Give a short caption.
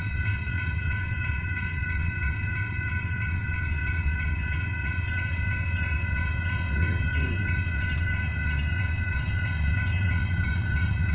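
Railroad crossing bell ringing continuously in fast, even strokes over the steady low rumble of an approaching Union Pacific freight train's diesel locomotives.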